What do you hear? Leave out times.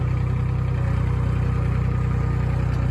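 Massey Ferguson 251XE tractor's diesel engine running at a steady speed while the tractor drives across a pasture, heard from the driver's seat close to the exhaust stack.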